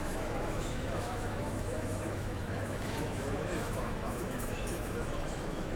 Katowice Dworzec - station walk
walking around, waiting for the train
(Sony PCM D50, DPA4060)